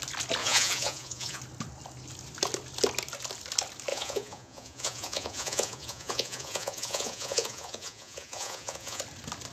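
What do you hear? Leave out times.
Wet chunks of baking soda and cement being squeezed and crumbled by hand in a tub of water.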